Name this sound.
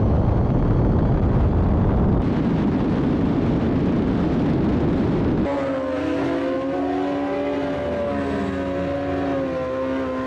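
motorcycle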